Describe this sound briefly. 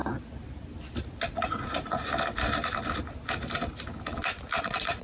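Cockatiel's beak gnawing and scraping at a wooden perch stand.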